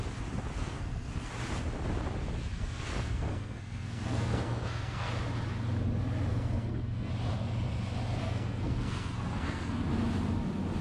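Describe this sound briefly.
Motorboat running at speed.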